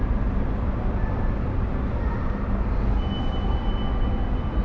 Former powerstation at Santral Istanbul
walking through the great halls of the former power station at Santral Istanbul.
Istanbul/Istanbul Province, Turkey